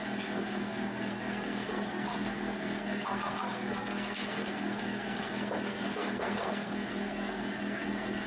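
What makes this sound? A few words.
chick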